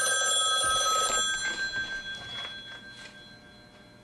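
Corded telephone's bell ringing once for about a second and a half, its ringing tones dying away over the following couple of seconds.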